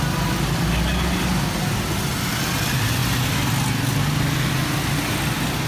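Street traffic noise with a vehicle engine running steadily close by, its low hum drifting a little in pitch.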